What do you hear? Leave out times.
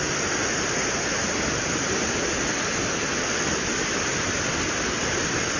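Waterfall cascading down a sloping rock slab: white water rushing steadily and unbroken.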